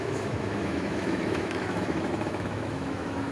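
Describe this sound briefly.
Steady road-traffic noise from passing vehicles.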